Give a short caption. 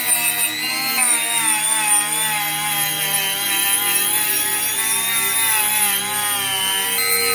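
Handheld rotary tool fitted with a small brass wire wheel brush, running at high speed and scrubbing rust off a metal oil-lamp burner. The motor whine starts suddenly and dips and wavers in pitch as the brush is pressed against the metal.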